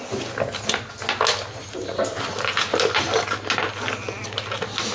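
A dog eating dry kibble from a metal pan: irregular crunching chews and clicks of kibble.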